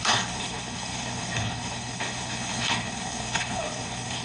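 Kitchen knife slicing a cucumber and knocking on a plastic cutting board: one sharp knock about a quarter second in, the loudest, then three fainter knocks spread over the next few seconds. A low steady hum runs underneath.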